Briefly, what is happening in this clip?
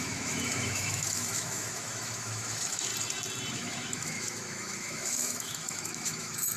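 Chicken in a yogurt gravy simmering in a steel pot over a raised stove flame, a steady bubbling as the yogurt releases its water.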